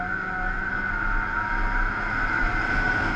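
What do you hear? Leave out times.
2012 Arctic Cat Sno Pro 500 snowmobile's engine running steadily under way.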